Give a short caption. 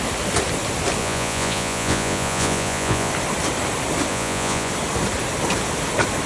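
Steady rush of flowing water.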